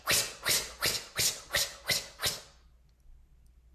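A rapid run of short, sharp, breathy 'tsh' sounds from the mouth, about three a second, fading and stopping about three seconds in.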